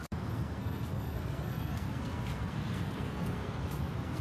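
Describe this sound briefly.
Street traffic noise: a steady low rumble of cars and taxis running nearby.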